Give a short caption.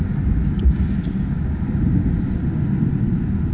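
Distant fireworks going off, heard as a few sharp bangs over a steady low rumble.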